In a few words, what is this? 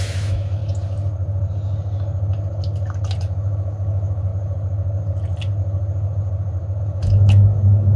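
pouring water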